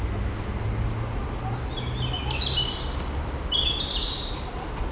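South West Trains Class 159 diesel multiple unit approaching slowly, its diesel engines giving a low steady hum. From about two seconds in, a few brief high-pitched sounds come and go for a couple of seconds.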